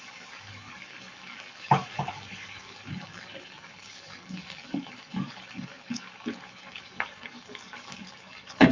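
Water poured from a glass into a wide pan of sliced chayote, then a knock about one and a half seconds in and a spatula stirring and scraping through the vegetables in soft irregular knocks. A short louder clatter comes near the end.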